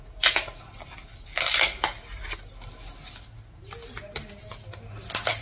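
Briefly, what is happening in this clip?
Wrapping paper being pulled and torn off a small box by hand: short, irregular crackles and rips.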